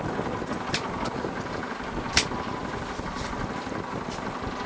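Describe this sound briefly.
A fishing boat's engine running steadily, a constant low hum.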